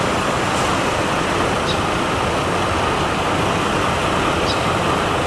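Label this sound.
traffic noise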